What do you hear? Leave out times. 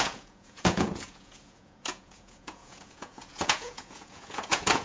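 Cardboard packaging being handled and pulled open: a series of sharp crackles and scrapes.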